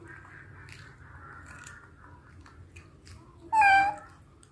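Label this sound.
macaque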